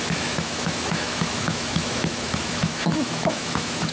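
Hand patting an infant's back over his clothing, steady and even at about three to four pats a second, to bring up a burp in the seated burping position. A brief small vocal sound comes about three seconds in.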